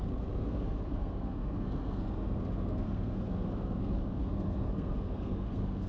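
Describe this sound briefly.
A car cruising at expressway speed: steady tyre and wind noise with a low engine drone, heaviest in the bass and unchanging throughout.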